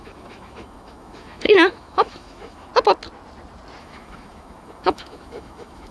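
A dog giving a few short, high whines or yips, the first the longest and wavering in pitch, then four brief ones spread over the next few seconds.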